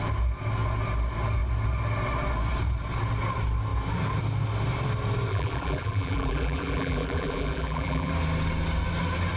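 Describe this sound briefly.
Race trucks' diesel engines running flat out, with a steady low drone.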